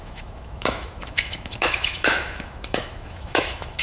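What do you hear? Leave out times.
A pickleball rally: sharp pops of the hard plastic ball off paddles and the court.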